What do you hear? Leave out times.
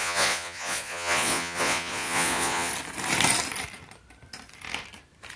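Thin clear plastic Lego parts bag crinkling as it is handled and pulled open.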